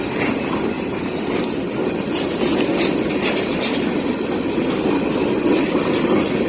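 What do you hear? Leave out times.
Freight train's hopper cars rolling past at close range: a steady rumble of steel wheels on rail with scattered clicks and clacks.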